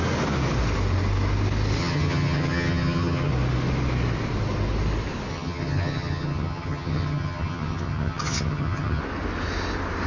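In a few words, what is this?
bus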